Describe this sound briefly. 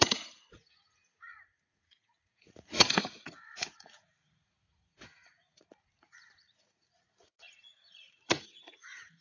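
Sledgehammer blows on a steel wedge driven into a thick log to split it.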